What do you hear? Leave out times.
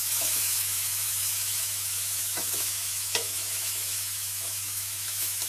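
Brinjal (eggplant) strips sizzling as they fry in a pan while a wooden spatula stirs them.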